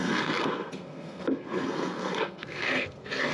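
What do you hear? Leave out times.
Chef's knife cutting potatoes on a wooden cutting board.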